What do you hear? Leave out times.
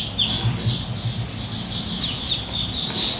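A group of ducklings peeping continuously.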